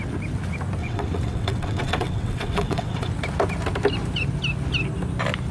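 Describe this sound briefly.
Newly hatched ducklings peeping in several runs of quick, high peeps, with the occasional lower cluck from the broody hen sitting on them.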